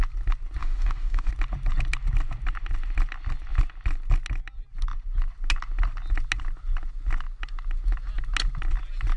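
Wind buffeting a helmet-mounted microphone in a steady low rumble, with irregular thuds and rattles from a lacrosse player running on grass with stick and pads.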